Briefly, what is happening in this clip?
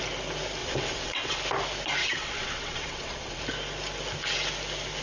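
Wooden spoon stirring and breaking up tinned mackerel in a saucepan of sauce.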